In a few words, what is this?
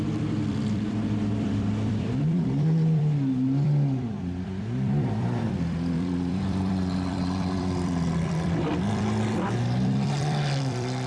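car engine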